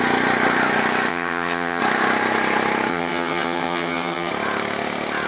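A motor vehicle's engine running with a steady hum, slowly fading as it moves away. A few faint clicks sound over it.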